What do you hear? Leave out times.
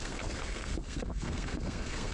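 Wind buffeting the action camera's microphone as a mountain bike rolls fast downhill, with a steady low rumble and many quick clicks and knocks from the tyres and bike rattling over bumps.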